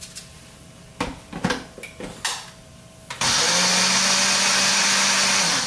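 A countertop blender jar of rice grains knocks onto its base a few times. Then the blender motor runs at full speed for about two and a half seconds, grinding the rice, and spins down.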